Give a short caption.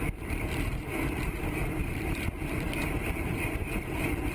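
Steady wind rush buffeting a handlebar-mounted camera's microphone, mixed with road noise from a bicycle rolling at speed on asphalt.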